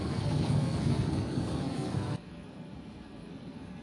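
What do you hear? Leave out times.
Steady low rumble of a boat's engine running, with wind noise on the microphone.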